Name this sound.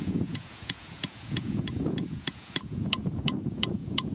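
hammer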